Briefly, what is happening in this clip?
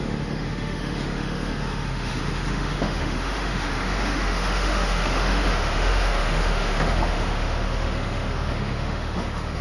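Diesel engines of sand-laden Mitsubishi Canter dump trucks running as they drive by on a gravel road, a steady low drone.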